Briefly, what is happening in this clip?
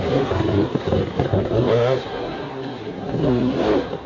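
Dirt bike engine revving in short bursts, its pitch rising and falling several times as the throttle is blipped over rocky ground.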